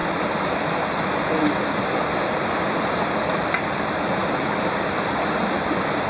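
Shallow river running over rocks and rapids, a steady rush of water, with a thin steady high-pitched whine over it.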